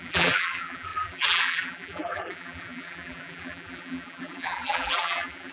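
Hot-chamber zinc die casting machine working through its cycle: short, loud bursts of noise, two about a second apart near the start and two more close together near the end, over a faint steady low hum.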